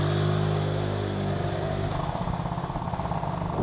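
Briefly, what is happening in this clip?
1981 Honda Motocompo's 49 cc two-stroke single-cylinder engine, just started on choke.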